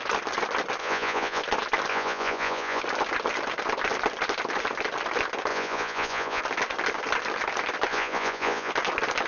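Crowd applause, a steady dense patter of clapping hands that begins to fade near the end.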